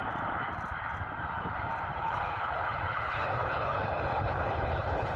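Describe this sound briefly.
Jet engines of a landing Boeing 747.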